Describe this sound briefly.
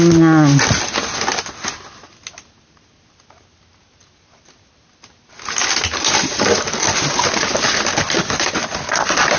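Cardboard advent-calendar doors and plastic packaging being opened by hand: crinkling and crackling with small clicks and bits of tearing.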